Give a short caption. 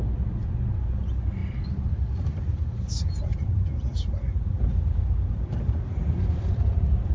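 Car driving in slow city traffic, heard from inside the cabin: a steady low rumble of engine and tyre noise, with a few faint scattered clicks.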